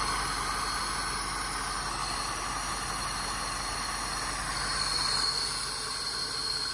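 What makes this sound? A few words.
car engine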